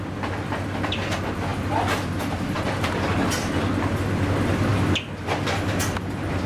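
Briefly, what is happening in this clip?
Automatic chapati-making machine running.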